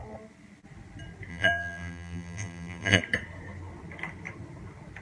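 Several clinks and taps of dishes and utensils on a table while ingredients are added to a glass mixing bowl. The sharpest come about one and a half seconds in, with a brief ring like glass, and about three seconds in.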